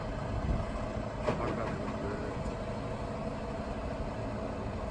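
Diesel engine of a new Peterbilt semi truck running at idle, a steady low rumble, with a brief knock about one and a half seconds in.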